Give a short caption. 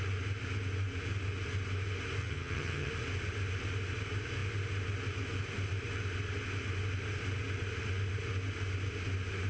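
Van's RV-9A light aircraft's piston engine and propeller droning steadily in cruise flight, mixed with steady airflow noise.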